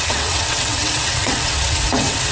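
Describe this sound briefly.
Coarsely ground onion paste sizzling in hot oil in a non-stick kadhai as it fries toward golden brown, with a steady hiss.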